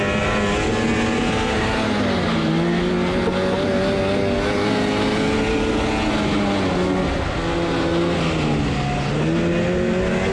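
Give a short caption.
Yamaha Phazer snowmobile's two-stroke twin engine running at speed. Its pitch holds steady.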